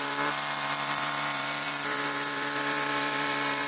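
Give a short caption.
Gravity-feed paint spray gun hissing steadily as it sprays paint onto a truck bumper, over a steady hum.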